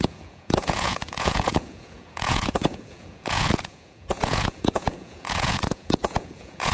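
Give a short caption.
Fireworks going off.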